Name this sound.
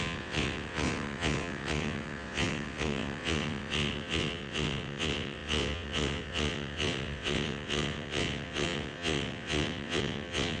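chisel handle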